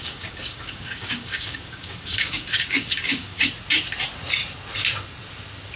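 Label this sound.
cutters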